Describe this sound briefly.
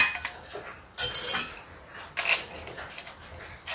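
Handling noises: a few scattered light clicks and metallic knocks as a Bosch X-Lock diamond metal-cutting disc is handled and laid on a bench vise.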